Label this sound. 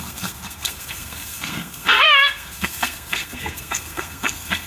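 dog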